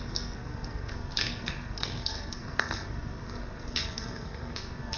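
Stiff plastic packaging being cut and pulled off by hand: a few separate sharp crackles and clicks spread through, over a steady low hum.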